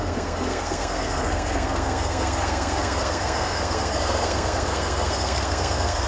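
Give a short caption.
Heavy Tatra dump trucks driving past, their diesel engines running under load.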